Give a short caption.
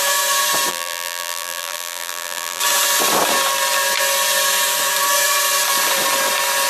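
A steady faint hum with several held tones, with a few light clicks and knocks of the plastic fuel tank being worked loose and lifted off the mini cultivator.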